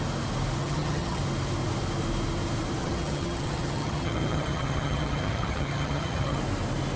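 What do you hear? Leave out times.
Steady rush of jet engine and airflow noise from a Su-30SM fighter in flight, picked up by a camera on board the aircraft, with a faint steady high whine over it.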